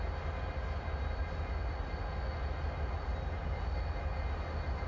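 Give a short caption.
Several BNSF diesel-electric locomotives pulling a double-stack container train, approaching with a steady, loud rumble that holds without a break.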